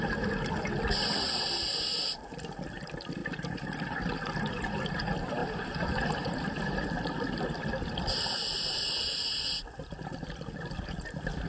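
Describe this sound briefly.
Scuba diver breathing through a regulator underwater.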